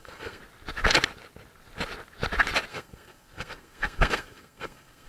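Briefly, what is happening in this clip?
Footsteps.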